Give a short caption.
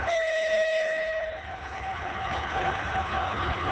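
2ES10 electric locomotive rolling past at the head of a freight train: steady rumble of wheels on rail with a constant thin whine.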